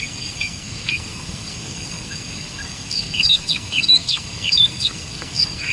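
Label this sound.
shrike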